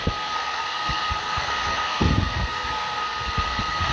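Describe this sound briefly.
Electric heat gun running with a steady rush of air and a thin high whine, heating a lead jig for powder coating. Irregular low thumps come through several times.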